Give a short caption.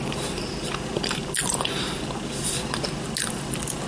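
Close-miked chewing of a fried hush puppy, with sharp mouth clicks scattered throughout.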